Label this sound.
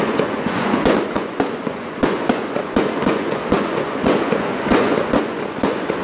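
fireworks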